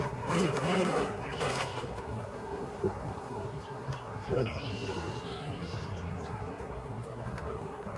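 Steady rushing noise from riding a Daymak Rickshaw King electric three-wheel mobility scooter on pavement: wind over the microphone mixed with tyre noise, louder for the first second or two.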